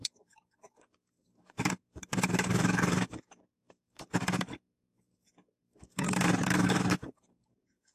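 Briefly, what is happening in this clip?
Rubber mallet tapping a vacuum cleaner motor's metal end cover down onto the housing to seat it. The blows come in four runs of quick taps with short pauses between them.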